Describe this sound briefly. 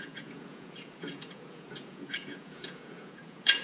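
A thin metal tool probing and scraping inside a threaded bolt hole in an engine's timing cover. It gives light, scattered metallic clicks.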